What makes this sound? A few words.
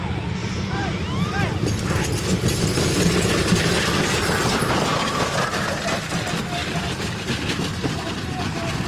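horse-drawn wagon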